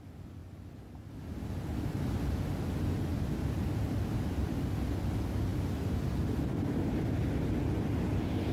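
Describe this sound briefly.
Fast mountain river rushing over boulders: a steady, dense roar of whitewater rapids.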